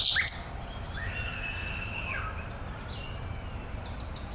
Gustav-Meyer-Allee, Berlin, Deutschland - Nightingale in the park
Nightingale in the park, a couple passing by, children on a playground, distant traffic noise